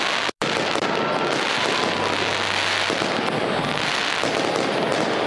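Fireworks display: a dense, continuous run of crackling and popping from many shells bursting at once. The sound drops out for an instant a little under half a second in.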